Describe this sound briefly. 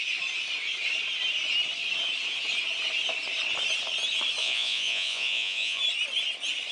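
A large flock of young ducklings peeping all at once, a dense, steady chorus of high overlapping calls, as they crowd together over freshly scattered feed.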